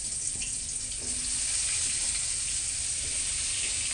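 Hot oil sizzling steadily in a kadai as slices of pointed gourd fry, with a few light ticks.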